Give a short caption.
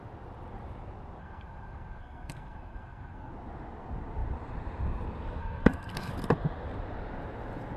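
Metal spade scooping composted manure from a wheelbarrow and tipping it into a planting hole: a few short scrapes and knocks.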